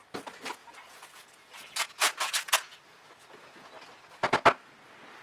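Aluminium splashback panel knocking and clicking as it is pressed and patted flat against the wall: a run of quick sharp taps about one and a half seconds in, then two louder knocks close together near the end.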